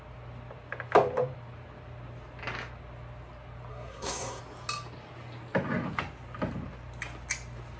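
A metal fork clinking and tapping against a glass bowl, the sharpest clink about half a second in, with chewing sounds in between as shrimp ceviche is eaten.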